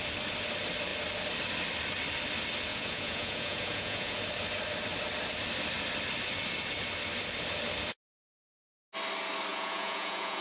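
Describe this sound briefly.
Belt grinder running with its abrasive belt sanding a bubinga wood knife handle: a steady motor hum under a rasping sanding noise.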